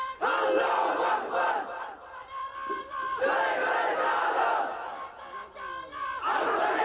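A large crowd of men shouting together in unison, three loud shouts each about a second and a half long, with short quieter gaps between them: a call-and-response chant from an audience.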